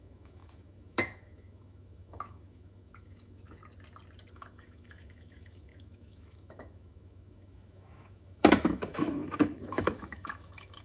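Coffee poured from a glass carafe into a ceramic mug as a faint trickle. About eight and a half seconds in, a few loud clunks and clatters follow, as the carafe is set back down on the coffee maker's warming plate.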